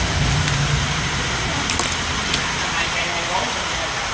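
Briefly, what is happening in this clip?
Aluminium electrolytic capacitors clinking against each other as a hand pushes them about on a concrete floor.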